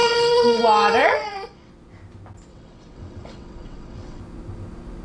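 A baby's loud, high-pitched cry lasting about two seconds: it holds one pitch, then wavers and breaks just before it stops. Quieter room sound with a faint steady hum follows.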